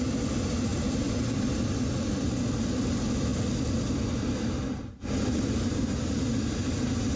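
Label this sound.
balloon burner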